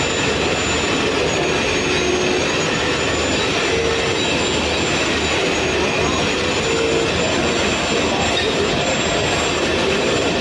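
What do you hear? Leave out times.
A machine running steadily and loudly, with a thin high whine that wavers slightly in pitch.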